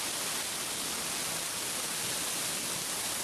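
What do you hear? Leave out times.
Hail and torrential rain pelting down on a street, a loud, steady, dense hiss with no letup.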